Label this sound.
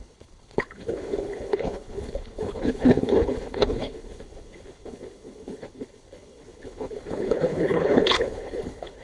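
underwater water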